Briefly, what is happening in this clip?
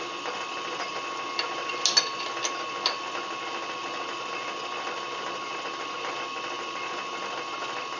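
Small metal lathe running steadily in low gear, a steady gear whine over the motor, while a die in a tailstock-held guide cuts threads on a quarter-inch brass rod.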